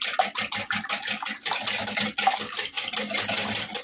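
Wire balloon whisk beating eggs into melted margarine and oil in a glass bowl: quick, even strokes, the wires ticking against the glass as they churn the liquid batter.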